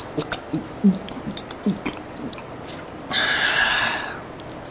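An owl hooting several times in short, low calls, with a few light clicks. About three seconds in comes a long, breathy gasp.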